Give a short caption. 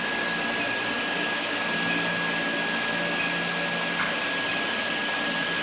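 Induction brazing machine running as its coil heats a diamond saw-blade segment red-hot: a steady machine noise with a thin, high, steady whine.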